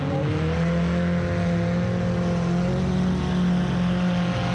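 The 2005 Chrysler Town and Country minivan's V6 engine running loudly, heard from inside its stripped-out cabin: a steady drone whose revs climb slightly in the first second and then hold.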